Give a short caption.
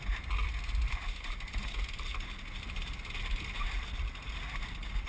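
Wind buffeting the camera microphone in a steady low rumble, with a few faint knocks and clicks from the climber's hands and gear against the mast.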